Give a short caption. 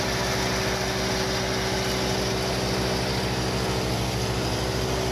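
Honda gas engine of an Altec DC610 6-inch wood chipper running steadily at high throttle, spinning the chipper disc with no wood being fed.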